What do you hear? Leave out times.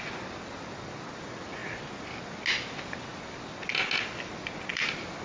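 Small plastic fuse beads clicking as they are picked up and pressed onto the pegs of a plastic pegboard.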